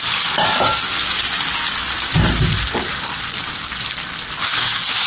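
Marinated boneless chicken pieces sizzling as they hit hot oil in a nonstick pan. A sharp knock comes about half a second in and a dull thump midway, and the sizzle swells again near the end.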